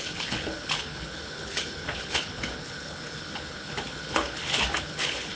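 Irregular light clicks and taps of raw white onion layers being snapped apart and set down on a baking tray lined with greaseproof paper.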